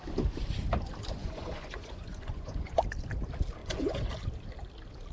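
Wind rumble on the microphone and water sloshing around a small wooden outrigger boat, with scattered light clicks and taps from handling the fishing lure and hook.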